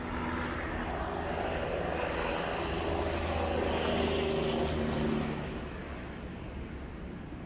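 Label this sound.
engine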